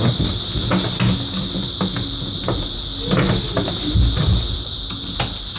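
Scattered light clicks and taps as the plastic backlight reflector sheet of an LED TV is handled and pressed against the LED panel. The sharpest click comes about a second in, and a cluster of knocks falls about halfway through.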